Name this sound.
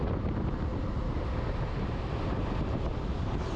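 wind noise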